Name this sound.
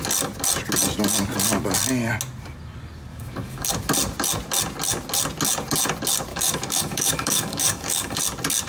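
ratchet wrench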